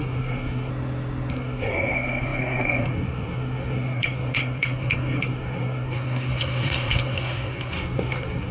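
Bully puppies making small whimpering and grunting sounds: a short whine about one and a half seconds in. Five sharp clicks come in quick succession around the middle, over a steady low hum.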